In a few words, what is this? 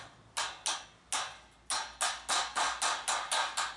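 hammer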